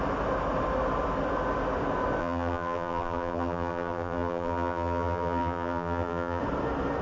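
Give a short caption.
Electric locomotive EU07A-001 moving slowly at the head of a passenger train, its motors whining with several tones that drift slowly in pitch over a steady rumble of wheels.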